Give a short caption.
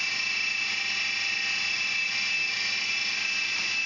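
Art-Tech RedWolf radio-controlled helicopter in flight: a steady high-pitched whine from its motor and spinning rotors.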